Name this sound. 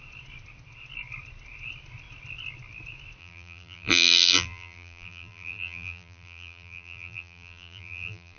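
barn owlet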